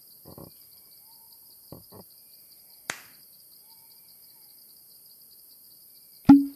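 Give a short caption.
Forest ambience: an insect chirring steadily in a pulsing high buzz, with a few scattered sharp knocks.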